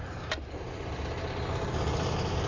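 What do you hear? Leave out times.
A steady low rumble, like a distant running engine.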